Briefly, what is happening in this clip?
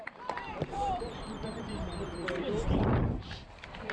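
Rugby referee's running footfalls on an artificial-turf pitch, picked up close by a body-worn camera as a steady run of thuds with clothing rustle.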